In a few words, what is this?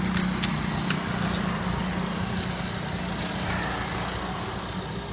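vehicle engine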